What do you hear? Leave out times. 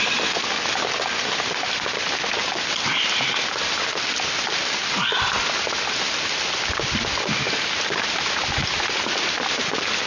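Steady rain falling on rainforest leaves and the forest floor: a continuous hiss dense with small drop ticks.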